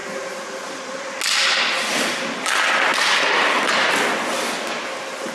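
Goalie's skate blades scraping and cutting the ice in quick pushes across the crease, several sharp scrapes each fading over about a second.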